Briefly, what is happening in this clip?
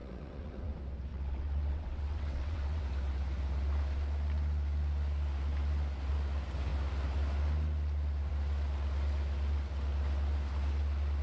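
Recovery truck driving off-road in four-wheel drive with its hubs locked in, the engine giving a steady low drone.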